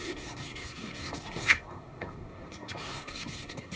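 Double-bevel carving knife blade being stroked back and forth on wet waterproof sandpaper, a scraping rub with each short stroke while the edge is honed. One sharp click stands out about one and a half seconds in.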